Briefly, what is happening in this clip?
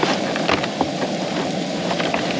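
Chopped onions frying in a pan on a camp stove.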